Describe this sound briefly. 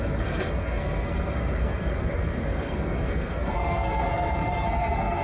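A 115-series electric train standing at a platform with its machinery running in a steady low hum, heard in the cab.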